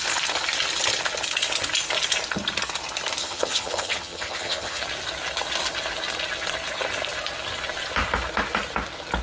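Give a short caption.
Egg sizzling as it fries in oil in a nonstick frying pan, with a wooden spatula stirring and clicking against the pan.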